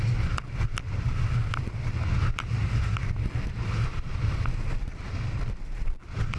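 Wind buffeting the body-worn camera's microphone as a windsurf board planes fast over chop, with water spray hissing off the board. Sharp knocks come at irregular intervals, roughly one a second.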